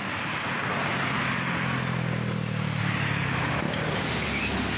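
Road traffic passing close by: car engines and tyre noise, one car going past between about two and four seconds in, and another vehicle approaching near the end.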